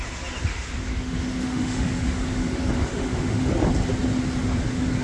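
Railway locomotive running with a steady hum over a low rumble, slowly growing louder.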